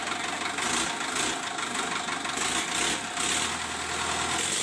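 Ford/New Holland 6610 tractor's four-cylinder diesel engine running at idle, a steady mechanical rattle with a thin whine over it and several brief louder rushes of noise.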